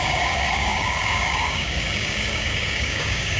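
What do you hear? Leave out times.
Water hissing steadily from a garden hose nozzle as it fills empty aluminium soda cans.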